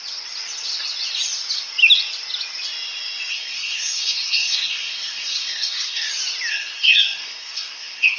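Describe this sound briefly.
Outdoor nature ambience.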